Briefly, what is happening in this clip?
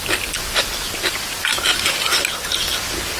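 A person eating close to the microphone: irregular crunchy bites and wet chewing of a spicy lotus-stem salad with raw shrimp.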